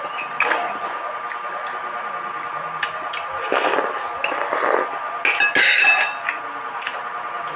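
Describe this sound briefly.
Metal spoon and fork clinking and scraping against a ceramic bowl, many short ringing clinks at an irregular pace. Between them come several short slurps as noodles are sucked up from the bowl.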